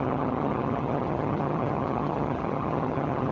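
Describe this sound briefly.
Drilling-rig floor machinery running steadily: a loud, constant mechanical drone with several steady humming tones beneath it.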